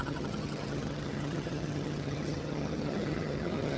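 Steady riding noise from a motor scooter under way: wind rushing over the camera's microphone, with the engine and tyres underneath.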